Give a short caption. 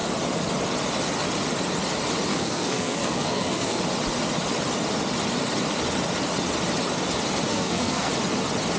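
Waterfall water rushing and splashing as a steady, even noise.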